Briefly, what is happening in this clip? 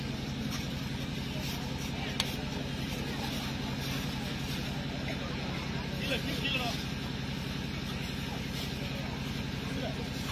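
A steady low drone, like a running motor, under faint distant voices from the crowd and players.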